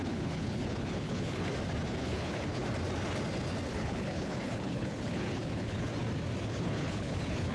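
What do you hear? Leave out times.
Intermodal freight train's double-stack container well cars and trailer flatcars rolling past, a steady, loud rumble of steel wheels on the rails.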